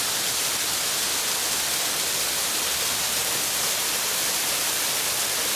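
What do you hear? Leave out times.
Thin waterfall cascading down a rock face: a steady rushing hiss of falling water.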